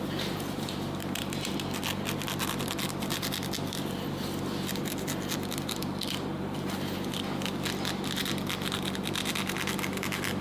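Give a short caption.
Knife cutting and scraping into the flesh of a halved pineapple to hollow it out, in irregular runs of short scratchy, crackly cuts.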